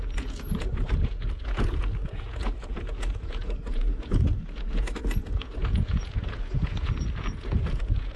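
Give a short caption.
Bicycle tyres crunching over a loose, rocky dirt track, with a constant crackle of small stones and the bike rattling, and a low rumble of wind on the microphone.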